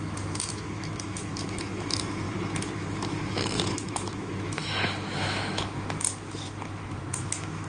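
Small irregular plastic clicks and ticks from the jointed arms of a Revoltech Woody action figure as they are turned and posed by hand, over a steady low hum.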